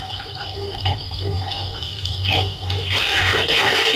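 A slotted metal spatula stirring thick tomato gravy in a kadai: wet squelching and scraping, faint at first and louder near the end.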